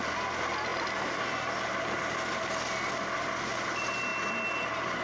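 Steady machine noise: a hum of several held tones over an even hiss, like an engine or motor running without change. A thin high tone sounds for about a second near the end, and the sound cuts off abruptly.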